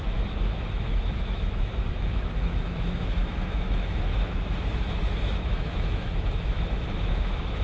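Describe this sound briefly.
Motorcycle riding along at steady speed, heard from on the bike: an even rush of wind and road noise with the engine's drone underneath, heaviest in the low end.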